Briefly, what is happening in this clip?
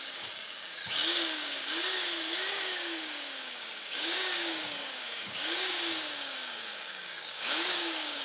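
Handheld electric drill with a 2 mm bit drilling a pilot hole into a metal tube.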